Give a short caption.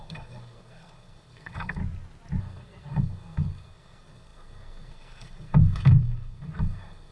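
Small-wave water lapping and slapping against kayak hulls at the waterline in irregular splashes.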